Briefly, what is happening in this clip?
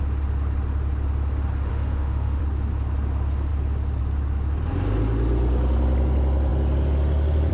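Vehicle engine idling with a deep steady rumble.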